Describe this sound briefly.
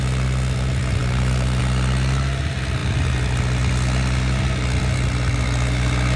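Ford New Holland 6610 tractor's four-cylinder diesel engine running steadily while it pulls a disc harrow through the field, growing louder as the tractor draws near.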